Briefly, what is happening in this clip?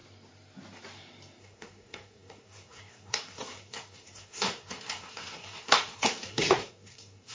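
Kitchen scissors snipping open a plastic meat packet, with the plastic crinkling and crackling as it is cut and pulled apart.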